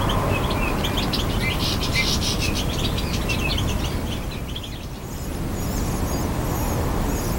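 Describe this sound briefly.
Nestling songbirds begging with high, thin chirps.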